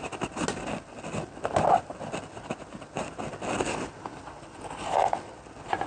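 Scattered light clicks, knocks and scrapes of kitchen utensils and containers being handled, about half a dozen short sounds with pauses between.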